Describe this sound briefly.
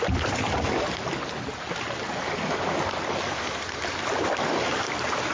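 River water rushing and splashing around a kayak's hull as it runs a shallow riffle.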